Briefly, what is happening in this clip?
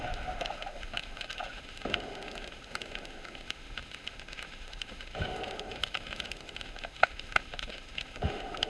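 Muffled underwater water movement heard through a GoPro's waterproof housing.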